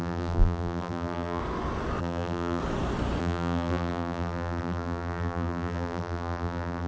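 Steady low rumble of road traffic, with one short sharp knock about half a second in.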